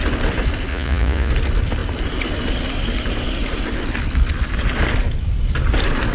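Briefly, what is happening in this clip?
Wind rumbling on an action camera's microphone at speed, over the continuous rolling, rattling noise of a mountain bike's tyres, chain and frame descending a dirt flow trail.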